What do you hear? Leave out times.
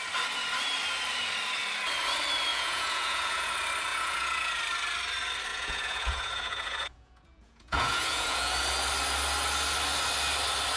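Corded circular saw running and cutting across a 2x4, its motor whine falling in pitch as the blade works through the wood.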